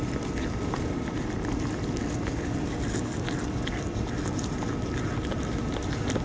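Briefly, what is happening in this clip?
A cat chewing food eaten from a hand, heard as faint irregular clicks over a steady low background noise.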